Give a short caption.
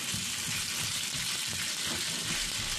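Leftover homemade chilli sizzling steadily in a little oil in a hot skillet, with scattered light scrapes and taps as a spatula stirs and turns it to warm it through.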